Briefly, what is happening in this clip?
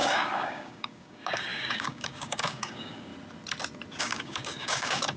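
Typing on a computer keyboard.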